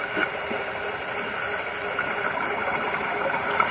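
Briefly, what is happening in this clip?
Underwater sound picked up by a diver's camera in its housing.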